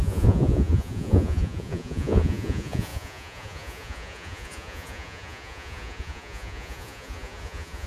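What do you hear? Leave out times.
Wind buffeting the microphone.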